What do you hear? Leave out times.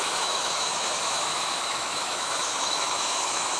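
Hornby model locomotives running at speed around a model railway: a steady whirring hiss of their small electric motors and wheels on the track, with a faint steady high whine.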